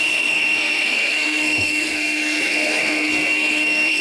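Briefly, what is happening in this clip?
Cordless handheld vacuum with a narrow crevice nozzle running steadily, with a high whine over a low hum. A few short bumps come as the nozzle knocks against the trunk sill.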